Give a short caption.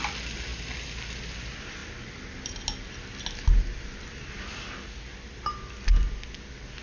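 Peaches simmering in sugar syrup in an enamel saucepan: a steady bubbling hiss, with a few sharp clinks of a mesh skimmer against the pot.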